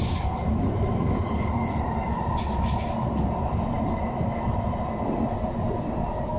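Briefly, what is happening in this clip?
Inside a Kawasaki C151 MRT car: steady wheel-on-rail rumble with clicks over the track and the whine of the Mitsubishi GTO chopper traction equipment. The whine holds a steady pitch.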